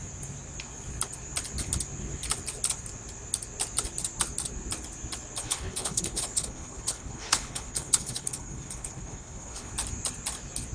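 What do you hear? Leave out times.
Typing on a computer keyboard: irregular runs of key clicks with short pauses, over a steady high-pitched hiss.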